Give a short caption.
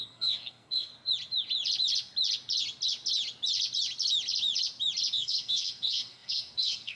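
Small songbirds chirping in a fast, steady run of short repeated calls, from the tree swallows and sparrow around the nest box.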